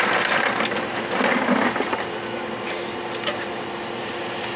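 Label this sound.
pouring coke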